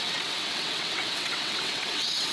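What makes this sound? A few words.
hammer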